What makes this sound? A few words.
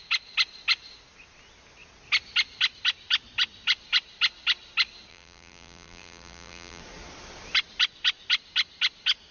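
woodpecker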